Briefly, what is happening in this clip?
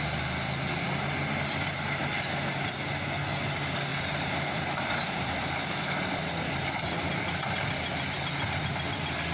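Komatsu D85E-SS crawler bulldozer's diesel engine running steadily as the dozer pushes rock.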